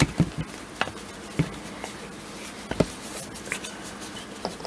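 Small clicks and knocks of a plastic fashion doll being handled and turned over in the hands, with light scratchy rubbing of its clothes and hair; a quick cluster of taps just after the start, then single ones spread through the rest.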